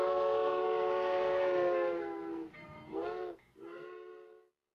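Steam locomotive chime whistle: one long blast, then two short ones, each sagging in pitch as it cuts off.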